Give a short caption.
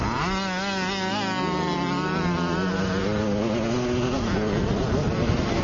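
Dirt bike engine running close by over heavy wind and ground rumble.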